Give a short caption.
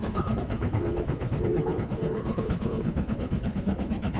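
Jacobite steam train passing over a stone viaduct: a steady, fast clatter of wheels on the rails as the locomotive and its carriages run by.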